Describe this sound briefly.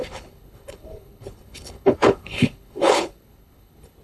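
Wooden pieces knocking and clattering as they are handled and set down.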